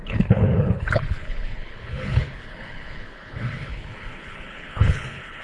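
River water sloshing and gurgling around a camera half-submerged in fast water, with several low thumps. From about one and a half seconds in, the steady rush of shallow river rapids.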